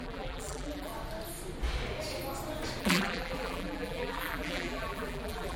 二水火車站, 彰化縣二水鄉 - In the station hall
In the station hall, lunar New Year
Binaural recordings, Sony PCM D100+ Soundman OKM II
Changhua County, Taiwan, 15 February 2018